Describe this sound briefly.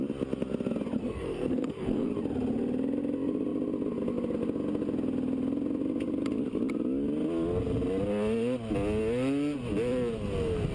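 Two-stroke Honda motocross bike engine under way, revving up and backing off again and again as the rider accelerates and shifts around the dirt track.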